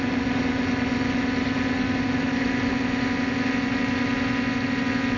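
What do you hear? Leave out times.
Quadcopter's four 2212 920 kV brushless motors and propellers running in flight, heard close up from the airframe.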